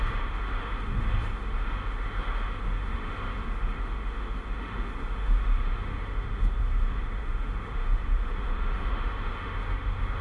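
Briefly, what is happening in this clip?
Car driving at road speed, a steady low rumble of engine and tyres heard from inside the cabin, with an even hiss above it.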